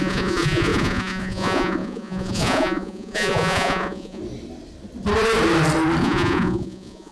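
Speech only: a man speaking Burmese into a handheld microphone, in phrases broken by brief pauses.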